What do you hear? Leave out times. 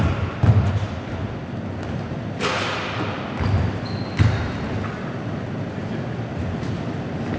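Indoor basketball game: a basketball bouncing repeatedly on a wooden gym floor, with brief sneaker squeaks and players calling out, all echoing in the hall.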